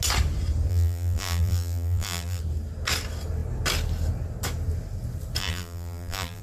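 Garden hoe chopping into dry soil, a steady rhythm of sharp strokes a little faster than one a second, over a low rumble.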